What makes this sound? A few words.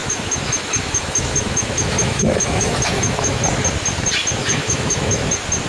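insect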